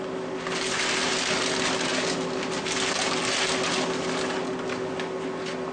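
Crinkly rustling in uneven surges for about three and a half seconds, starting about half a second in, then a few light ticks, as handfuls of shredded cheese are grabbed and scattered over pasta in a disposable aluminum foil pan. A faint steady hum runs underneath.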